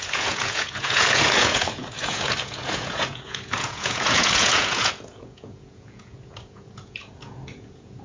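Paper burger wrapper being crinkled and unfolded by hand, loudest twice, stopping about five seconds in; after that only a few faint small clicks.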